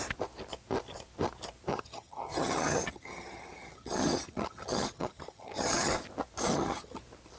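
A person slurping ramen noodles and chewing them, close-miked. There are several long, loud slurps, the first right at the start, with wet chewing and lip smacks in between.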